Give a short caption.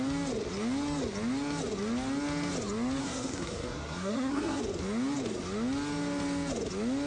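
Polaris snowmobile engine revving hard and easing off over and over.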